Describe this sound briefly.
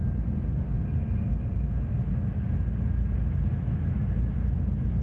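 Shinkansen train running at speed, heard inside the passenger car: a steady low rumble with a faint high whine above it.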